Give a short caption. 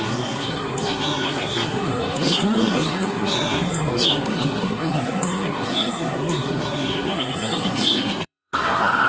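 Many short, quick bird chirps over a steady city background noise.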